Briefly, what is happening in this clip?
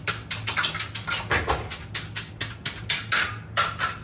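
Hand trowel working fresh concrete in a floor patch: many quick scraping strokes in runs with short pauses, over a steady low hum.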